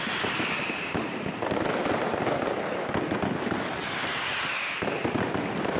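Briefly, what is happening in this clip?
Mascletà firecracker barrage with aerial fireworks: a continuous, dense crackle and banging of exploding firecrackers.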